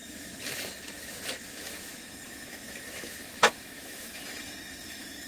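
A fork clinking against a metal pan, with a couple of soft clicks and one sharp clink a little under three and a half seconds in as the fork is set down in the pan. Faint outdoor background behind it.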